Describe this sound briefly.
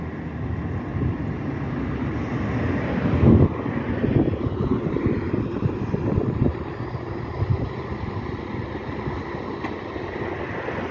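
Highway traffic.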